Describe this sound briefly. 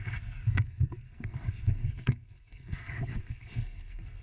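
Water slapping and splashing against a small sailboat's hull while under way, with wind buffeting the microphone as a heavy rumble and sharp knocks scattered throughout.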